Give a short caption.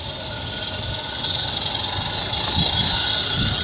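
A 16mm-scale live-steam garden-railway locomotive hissing as it runs.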